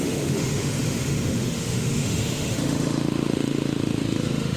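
Motorcycle and car engines running in slow street traffic. About three seconds in, a single engine idling steadily with an even, rapid pulse takes over.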